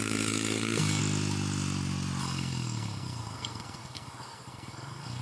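Honda CRF100 dirt bike's small single-cylinder four-stroke engine revving hard, then dropping suddenly to a lower, quieter note about half a second in. The engine then runs on steadily while fading away.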